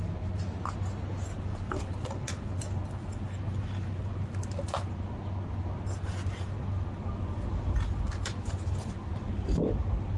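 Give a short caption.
A paper cup and small trowel scraping and scooping decayed alfalfa soil in a plastic bucket: scattered scrapes and light clicks.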